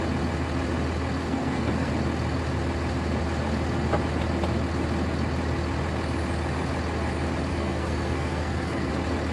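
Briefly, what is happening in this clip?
Cummins ISC inline-six diesel of a 1999 NovaBus RTS transit bus running steadily, heard from inside the passenger cabin, with a deep hum and no revving.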